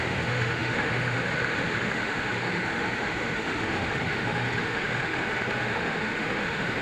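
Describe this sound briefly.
Band sawmill running steadily, its band blade sawing lengthwise through a trembesi (rain tree) log, with a low motor hum under the noise of the cut.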